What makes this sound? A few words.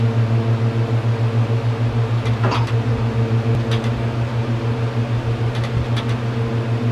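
machine hum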